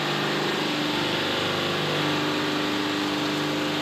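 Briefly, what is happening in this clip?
Log rounding machine running.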